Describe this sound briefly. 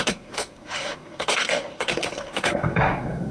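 Handboard wheels and wooden deck on a wooden tabletop.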